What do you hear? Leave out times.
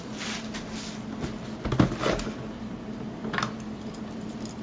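Clear plastic shrink wrap crinkling and tearing as it is pulled off a cardboard graphics-card box.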